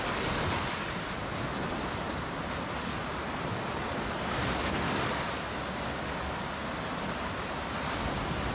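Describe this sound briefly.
Mediterranean sea waves breaking on the shore over a steady wash of surf.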